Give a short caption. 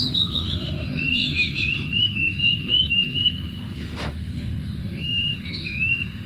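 Plaintive cuckoo calling with shrill runs of whistled notes that step down in pitch.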